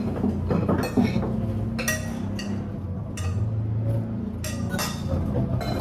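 Spoons and forks clinking against plates during a meal, in irregular light taps and clinks.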